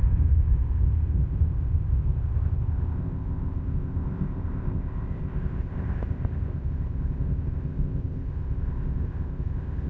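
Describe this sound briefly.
Cruiser-style motorcycle engine running loud and low.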